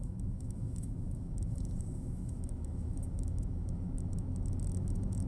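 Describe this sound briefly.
Road and engine noise heard inside a moving car's cabin: a steady low rumble that grows a little louder as the car gathers speed, with faint light rattles.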